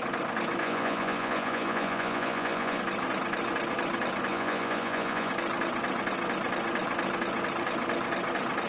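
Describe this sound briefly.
An engine idling steadily, a constant even drone with no change in speed.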